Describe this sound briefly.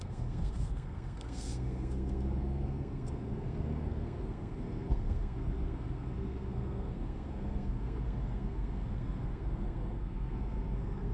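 Car driving: steady low rumble of engine and tyre noise.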